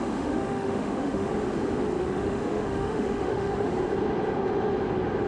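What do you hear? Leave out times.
Inside a moving BART train car: steady running noise of the train on the rails.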